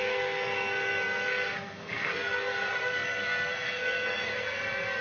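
Hydraulic pump of a LESU 1/14 metal RC wheeled excavator whining steadily as the arm and bucket move at full stick. It drops out briefly about one and a half seconds in, then picks up again.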